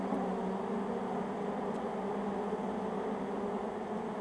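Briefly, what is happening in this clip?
A honey bee swarm buzzing in a steady, even hum: a dense mass of bees crowding the front of a hive box, with single bees flying close past.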